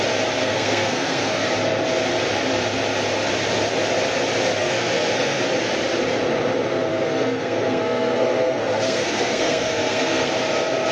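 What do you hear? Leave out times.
Walk-behind drum floor sander running steadily as it sands a wooden floor: a loud, continuous motor and abrasive drone with a steady whine.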